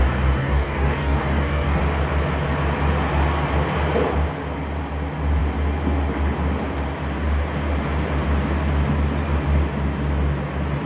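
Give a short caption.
Inside a Class 142 Pacer diesel railbus under way: the underfloor diesel engine drones steadily under the rumble of the running gear.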